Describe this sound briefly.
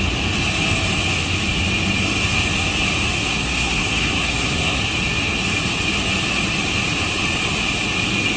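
Sawmill band saw running steadily as a worker feeds wood through it to rip it into planks: a continuous loud machine noise with a high whine that doesn't let up.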